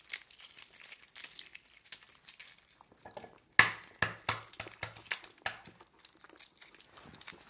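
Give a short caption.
Shells of hard-boiled eggs being cracked and peeled by hand: scattered crackling and crinkling, coming in denser clusters several times.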